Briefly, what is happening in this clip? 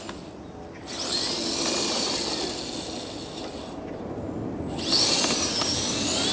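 Electric motor and gearbox of an RC 6x6 scale truck whining in spells as the throttle is worked.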